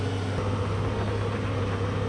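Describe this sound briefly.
Diesel engine of a Volvo crawler excavator running steadily under load as the machine works its bucket.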